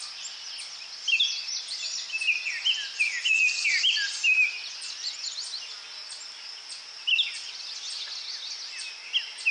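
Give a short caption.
Small birds singing: many short chirps, quick downward sweeps and trills, in bouts all through, over a steady high-pitched buzz.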